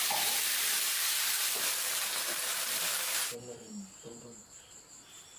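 A loud, even hiss cuts off abruptly about three and a half seconds in. What is left is insects chirping in a high, pulsing trill.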